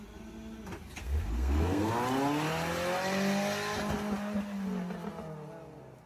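Rock crawler's engine revving hard under load as it climbs a boulder. The pitch rises sharply about one and a half seconds in, holds high for a few seconds, then falls away before the sound cuts off suddenly near the end.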